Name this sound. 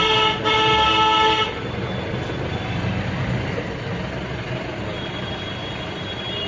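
car horn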